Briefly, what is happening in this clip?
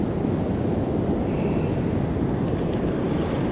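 Ocean surf washing up a beach with wind buffeting the microphone, a steady low rush.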